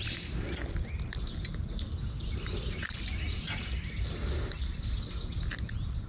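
Wind rumbling on the microphone with faint bird chirps, and scattered small clicks from hands unhooking a jig from a crappie, the sharpest click near the end.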